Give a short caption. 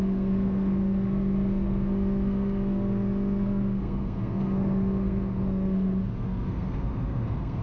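VW Golf GTI TCR's turbocharged 2.0-litre four-cylinder pulling hard, heard from inside the cabin over tyre and road noise. Its pitch climbs slowly.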